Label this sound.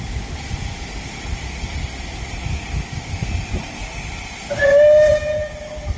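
steam locomotive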